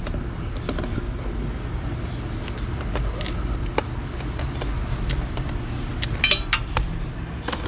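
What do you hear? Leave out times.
Irregular metallic clicks and clinks of a hand tool working a stuck oil filter loose.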